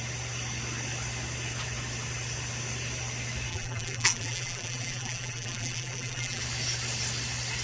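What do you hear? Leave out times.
Steady hiss of a lampworking bench torch flame burning, with a low steady hum underneath.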